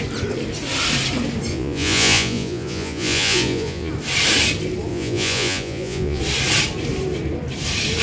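Handfuls of grain flung from a tray into the air, showering down in a short hissing patter about seven times, every second or two, to call a pigeon flock down.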